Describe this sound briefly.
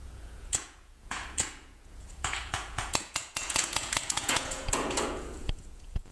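Paintball markers firing: a few single shots.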